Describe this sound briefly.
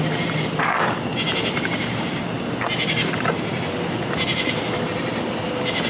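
Night insects chirping.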